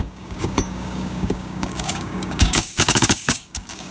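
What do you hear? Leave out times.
Pneumatic coil roofing nailer driving nails through asphalt shingles: sharp shots fired in quick runs of several, again and again, over a steady low hum.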